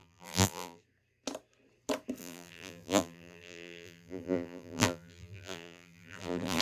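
White slime being stretched, folded and pressed by hand, giving about eight sharp, irregular pops and clicks from trapped air, the loudest near the start and just before the end.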